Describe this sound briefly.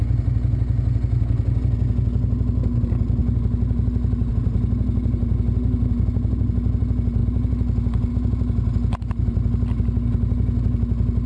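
Motorcycle engine running steadily at cruising speed, loud and close to the microphone.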